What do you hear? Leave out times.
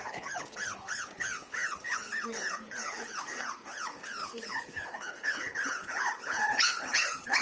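A litter of three-week-old Staffordshire bull terrier puppies squeaking and whimpering.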